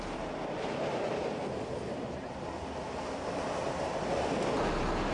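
Passenger train in motion heard from inside a carriage: a steady rumble of the running wagons on the rails.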